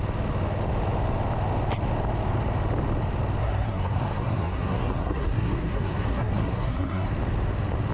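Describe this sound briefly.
Triumph Street Twin's 900 cc parallel-twin engine and exhaust running steadily under way, the engine pitch shifting only slightly, with wind rush over the microphone.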